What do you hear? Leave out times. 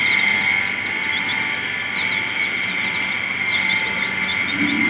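Chicks peeping in many short, high calls.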